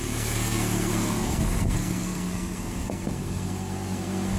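A steady low engine hum that swells over the first second and then holds, with a few light knocks and clicks.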